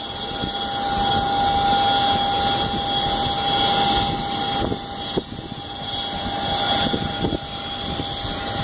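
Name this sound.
jet engine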